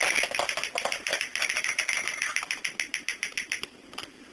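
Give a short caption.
A small charge set off by a homemade timer detonator.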